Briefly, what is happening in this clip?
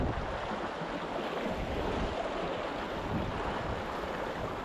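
Shallow river rapids rushing steadily over stones.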